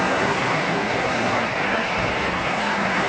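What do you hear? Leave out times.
A Boeing C-40C (737-700) jet's CFM56 turbofan engines running at low taxi power.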